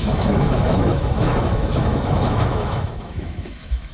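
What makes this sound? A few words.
steam train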